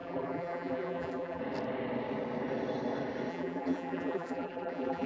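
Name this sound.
boat motor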